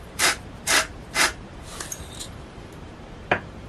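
Salt shaker shaken four times in quick succession, about twice a second, over a mixing bowl; a single short click follows near the end.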